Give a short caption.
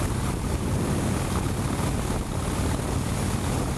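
Harley-Davidson Dyna's air-cooled V-twin engine running steadily at cruising speed, heard under heavy wind rushing over the rider's microphone.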